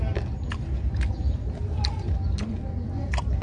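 Mouth sounds of a man chewing green mango: irregular sharp clicks and smacks, about two a second, over a low steady rumble.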